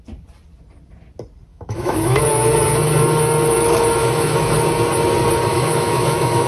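A LEGO Technic marble-machine module's electric motor and gear train start up about one and a half seconds in and then run with a steady whine. Its moving parts click sharply twice. Faint ticks come before the motor starts.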